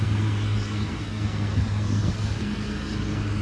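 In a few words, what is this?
motor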